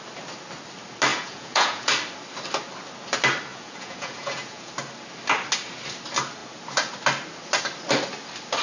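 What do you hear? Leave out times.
Irregular sharp clicks and taps as fingers and fingernails pry at the edges of a laptop's metal back panel, whose clips are still stuck.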